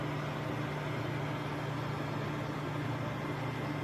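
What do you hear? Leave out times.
Famot TUM-35 lathe running idle with nothing being cut: a steady, unchanging mechanical hum.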